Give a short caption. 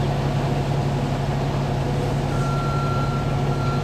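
Heavy asphalt-paving machines, a double-drum road roller among them, running with a steady low engine hum.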